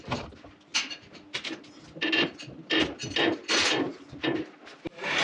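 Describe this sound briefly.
Hydraulic floor jack being pumped by its handle to lift a heavy cutting table.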